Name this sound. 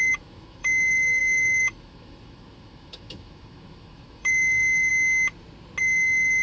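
warning chime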